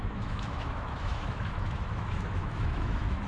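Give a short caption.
Steady wind rumble buffeting the microphone, with small waves lapping and splashing against the rocky shoreline.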